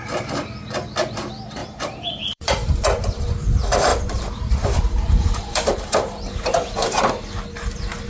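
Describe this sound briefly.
Scattered clinks, knocks and scrapes of steel concrete-mold parts being scraped clean and taken apart by hand.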